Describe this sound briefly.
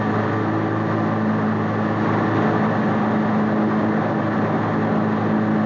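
Bad Boy ZT Elite zero-turn riding mower running steadily while mowing, its engine holding an even drone.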